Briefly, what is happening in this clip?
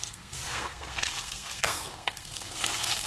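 Dyed gym chalk being crushed and crumbled by hand: dense, irregular crunching and crackling as the soft blocks break up and the crumbs sift through the fingers.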